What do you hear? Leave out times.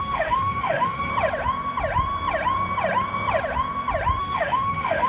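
PowerCall police siren sounding a rapid yelp.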